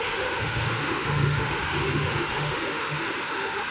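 Steady background hiss with a faint low rumble underneath, even throughout, with no distinct events.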